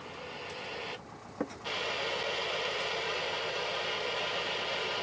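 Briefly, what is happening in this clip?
A sailing yacht's engine running steadily as the boat motors through a marina.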